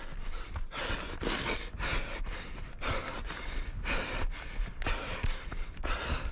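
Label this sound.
breathing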